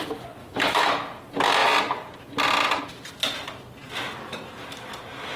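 Uline manual hydraulic pallet jack being pumped, three strokes of the handle about a second apart, each a short creaking rasp, as it lifts a heavily loaded pallet. A sharp click follows, then the jack rolls off with a low steady rumble of its wheels on the concrete floor.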